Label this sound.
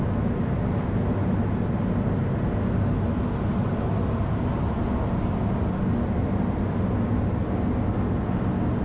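spray gun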